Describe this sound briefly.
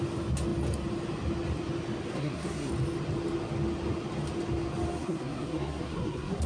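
Cabin of an AM class electric multiple unit train pulling into a station and coming to a stop: low rumble with a steady electric hum.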